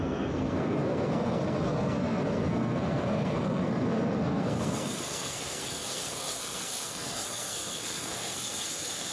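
Jet aircraft noise from BAE Hawk jet trainers. A low rumble runs for about five seconds, then changes abruptly to a quieter, steady hiss with a high-pitched engine whine.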